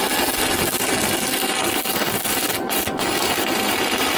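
Electric arc welding on steel rods: the arc gives a steady crackling hiss that dips briefly twice just after halfway.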